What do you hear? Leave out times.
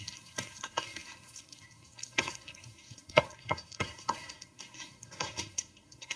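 Wooden spatula stirring a thick curry in a nonstick frying pan: irregular clicks, knocks and scrapes against the pan over a faint steady background.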